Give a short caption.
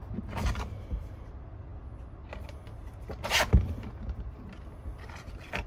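Bootlace being threaded and pulled through the metal eyelets and hooks of a leather work boot: scattered scrapes, rustles and light clicks.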